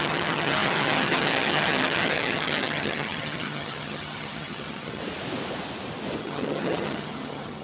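Heavy storm surf breaking against a rocky seawall: a steady rush of white water that eases midway and swells again as a large wave breaks about seven seconds in.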